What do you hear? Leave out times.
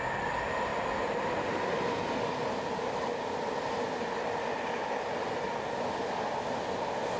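LNER Intercity 225 passenger train running along the rails: a steady rumble of wheels on track.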